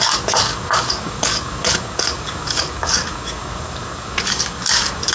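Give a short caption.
A small wooden spoon scraping cake batter out of a small plastic bowl into a metal cake pan.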